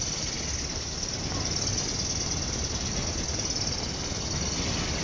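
Wind buffeting the microphone in an irregular low rumble, under a steady high-pitched hiss.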